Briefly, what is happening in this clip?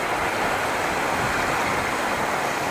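Waves breaking and surging, with wind buffeting the microphone, as a steady rushing noise throughout.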